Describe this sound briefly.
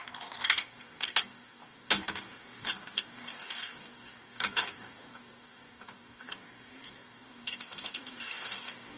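Scattered light clicks and taps from an Ohaus reloading beam scale being worked by hand: a pulled bullet set in its brass pan and the sliding poises moved along the beam.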